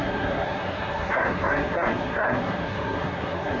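Five-week-old pit bull puppy giving four short cries in quick succession, about one and a half seconds in.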